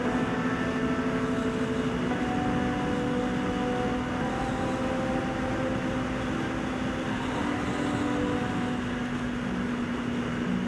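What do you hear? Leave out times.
Motorcycle engine running steadily at highway cruising speed, about 130 km/h, under a constant rush of wind noise.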